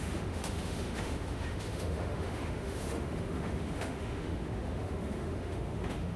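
Freight cars of a mixed freight train rolling past close by: a steady low rumble of steel wheels on rail, broken by occasional sharp clicks and clacks from the wheels.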